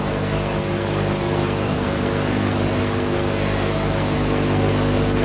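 Steady electrical hum, a stack of unchanging low tones, under an even hiss.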